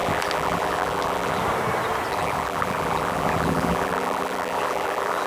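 Outdoor background ambience that cuts in abruptly from silence just after the start: a steady hiss with a faint low hum through the middle and a few small clicks.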